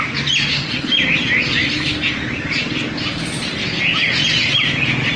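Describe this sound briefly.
Several small birds chirping and calling in the tree cover, a dense run of short, quick sweeping notes, over a faint steady low background hum.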